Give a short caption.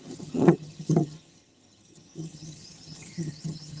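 Small birds chirping in short runs, over irregular low rustles and knocks as pieces of coconut coir are pressed into a wire frame.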